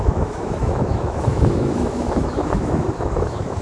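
Wind buffeting the microphone: a gusty, uneven low rumble.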